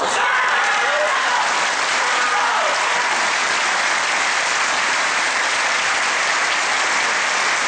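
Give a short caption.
Large arena crowd applauding and cheering.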